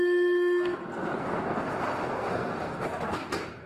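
Paris Métro MP05 train's horn holding one steady note, which cuts off about a second in. A rushing noise follows and fades, with a sharp click near the end.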